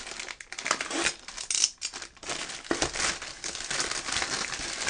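Plastic mailing bag crinkling and rustling in irregular bursts as hands tear it open and handle the box inside.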